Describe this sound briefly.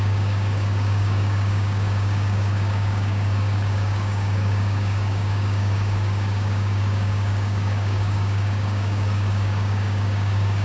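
Aquarium pumps and filtration running continuously, giving a steady low hum with a faint hiss over it.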